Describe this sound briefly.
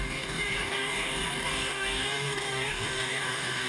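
Club 100 TKM 115cc two-stroke kart engine at racing speed, its pitch dropping sharply several times as the throttle is lifted for corners and climbing steadily again along the straights, over wind rush.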